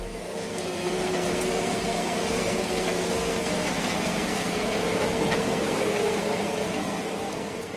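New Holland TC5.80 combine harvester heard from inside its cab, running with a steady machine drone and hum while harvesting; the sound fades out near the end.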